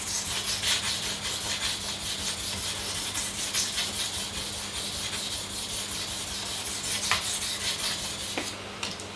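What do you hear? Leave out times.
Victorinox Swiss Army knife blade scraped back and forth by hand on a wet whetstone: quick, continuous rasping strokes while the bevel is ground.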